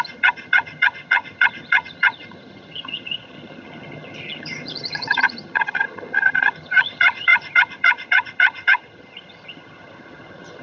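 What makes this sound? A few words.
turkey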